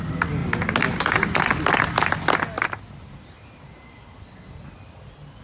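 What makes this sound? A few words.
birds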